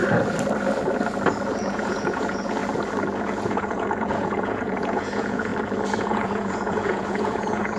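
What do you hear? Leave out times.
Aquarium aeration bubbling steadily as a stream of fine air bubbles rises through the tank water.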